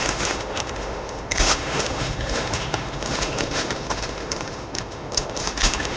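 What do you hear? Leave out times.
Hand pruning shears snipping grapevine canes.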